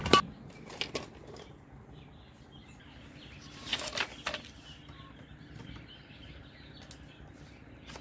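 Dry split bamboo strips clicking and clattering against each other as they are handled and woven into a flat lattice by hand: a few sharp knocks near the start and a short cluster about three and a half seconds in.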